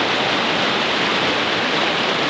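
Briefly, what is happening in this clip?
Mountain stream rushing and churning over boulders as a steady, loud white-water roar.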